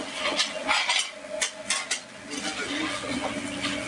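Clatter of metal kitchen pans and utensils, with a run of sharp knocks and clinks between about one and two seconds in, over a steady low hum.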